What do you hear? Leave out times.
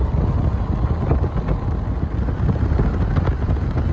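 Road and wind noise from a moving car: a steady low rumble with faint scattered clicks.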